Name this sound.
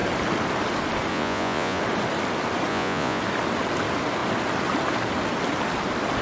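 stream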